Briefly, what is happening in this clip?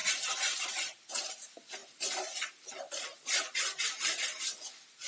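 Perforated steel skimmer stirring and scraping spices frying in oil around a stainless steel kadai.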